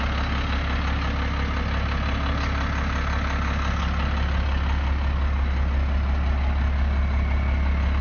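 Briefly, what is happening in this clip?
First-generation Dodge Ram's Cummins inline-six turbo-diesel engine running steadily with a low drone.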